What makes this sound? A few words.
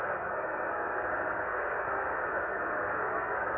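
shortwave radio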